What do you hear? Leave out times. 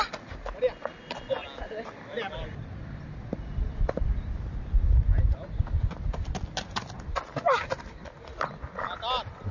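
Open-air cricket ground sound: players' distant shouts and calls, with scattered short knocks and clicks and running footsteps.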